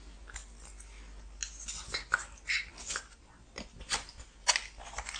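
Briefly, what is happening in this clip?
Crisp crackling, tapping and rustling of stiff die-cut cardboard puzzle sheets as they are handled and flipped over on a table.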